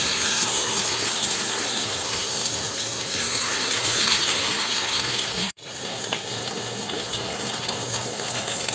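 Marinated fish steaks sizzling as they shallow-fry in hot oil on a dosa griddle: a steady frying hiss with fine crackles. It breaks off for an instant about five and a half seconds in, then goes on.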